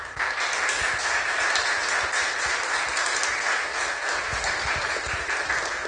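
An audience applauding: many hands clapping together, starting abruptly just after the start, holding steady, then easing off at the end.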